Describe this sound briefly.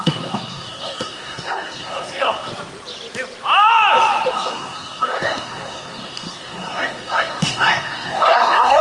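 Football players shouting to each other on the pitch.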